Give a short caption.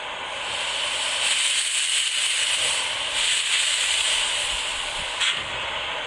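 Narrow-gauge steam tank locomotive venting steam from its cylinder drain cocks.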